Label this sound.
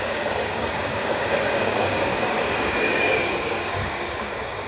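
electric train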